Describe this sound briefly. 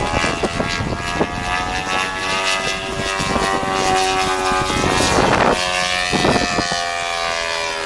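Engine and propeller of a radio-controlled scale Christen Eagle biplane running in aerobatic flight, the engine's pitch rising and falling as it manoeuvres.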